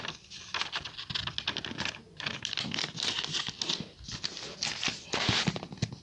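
A sheet of lined notebook paper rustling and crackling as it is folded and creased flat by hand, with irregular papery clicks and scrapes.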